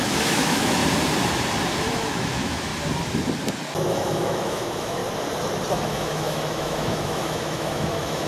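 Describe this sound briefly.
Small waves breaking and washing up a sandy beach, with wind on the microphone.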